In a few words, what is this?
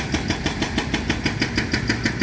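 engine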